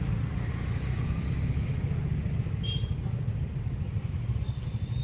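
Steady low rumble of road traffic, with a few faint high squeals and a short click about two and a half seconds in.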